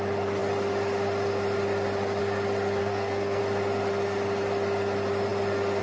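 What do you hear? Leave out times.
Bench polishing motor running steadily.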